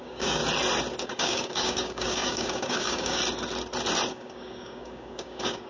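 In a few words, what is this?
plastic bag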